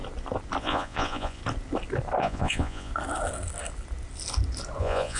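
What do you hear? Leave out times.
Close-miked eating: a person biting into and chewing crisp-fried Korean street desserts, with many short, irregular crunchy crackles mixed with softer chewing.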